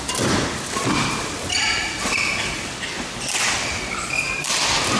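Sounds from a badminton court between rallies: four scattered thuds and a few short, high shoe squeaks on the court floor.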